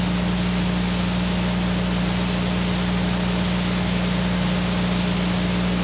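Steady hiss with a constant low hum and no programme sound: the noise floor of an old videotape transfer.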